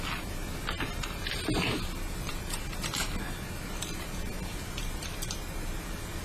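Scattered light clicks, taps and short rustles of painting materials being handled on a table: the watercolour pad being shifted and a brush picked up. There are about a dozen irregular clicks, with a longer, fuller rustle a little under two seconds in.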